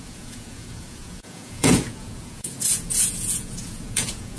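Hands handling plastic bottles and bags of a slime kit: one sharp knock about two seconds in, then a few short rustles and taps.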